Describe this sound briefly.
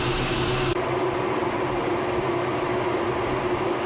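Su-35 fighter jet engine noise, cut together from several shots, so the sound changes abruptly several times. First comes steady engine noise heard from the cockpit.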